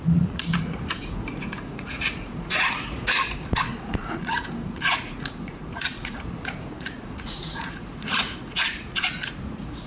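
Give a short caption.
Irregular light clicks, taps and rustles of hands handling a Phomemo D30 label printer's plastic case and open cover while it is wiped clean with a cotton swab.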